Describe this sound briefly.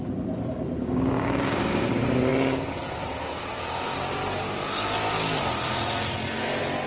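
Ford Mustang's 5.0 Coyote V8 accelerating hard away, its pitch climbing in several runs as it revs up through the gears.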